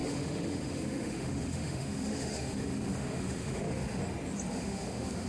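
Airplane passing overhead: a steady low rumble.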